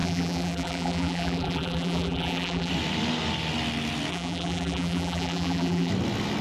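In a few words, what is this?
car engine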